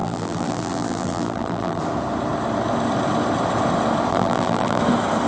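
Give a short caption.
A Class 43 HST (InterCity 125) diesel train running past close by: the power car's engine and the coaches' wheels on the rails make a steady rumble.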